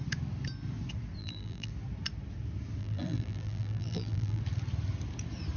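Zippo lighter's metal case clinking and clicking as it is handled, several sharp clicks with a short ring in the first two seconds. Under it runs a steady low rumble, like street traffic, that swells after about four seconds.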